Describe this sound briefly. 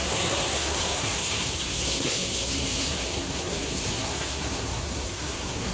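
Wind buffeting the microphone over the wash of harbour water, with a low steady rumble underneath.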